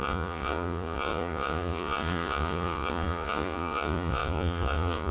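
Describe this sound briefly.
Delfast electric bike rolling along a gravel trail: steady tyre-on-gravel and wind noise, with sharp ticks from the bike.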